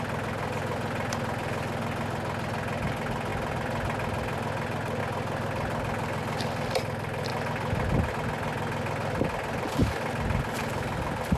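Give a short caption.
Tractor engine idling steadily.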